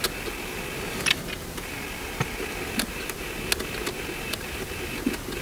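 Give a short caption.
WEISAN RC210E800 benchtop lathe running slowly, about 200 rpm, with a faint steady hum and a high whine, while a machine tap cuts an M5 thread in a hand-held aluminium block.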